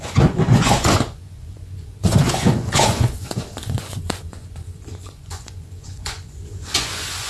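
A small dog scrabbling and digging at sofa cushions in a fit of zoomies: its paws and body scuffle and rustle on the upholstery and cushions in several bursts, about half a second in, around two and a half seconds in, and in a longer rustle near the end.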